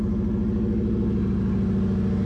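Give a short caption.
Subaru Impreza's flat-four boxer engine running just after a hard start on a car that has been sitting.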